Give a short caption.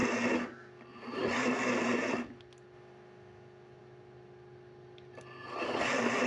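A blender converted to run on a 12 V DC battery, its motor throttled through a servo tester, running in bursts.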